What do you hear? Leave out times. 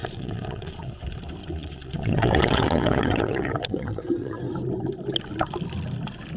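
Scuba diver's exhaled bubbles from the regulator rushing and gurgling past an underwater camera, in about four long bursts, one per breath.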